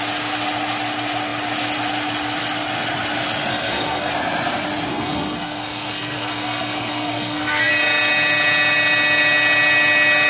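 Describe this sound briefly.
Six-axis CNC door processing center running as it machines a wooden door panel: a steady spindle whine over machine and extraction noise.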